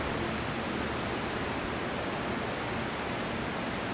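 Steady, even hiss of the hall's room tone and sound-system noise, with no distinct event in it.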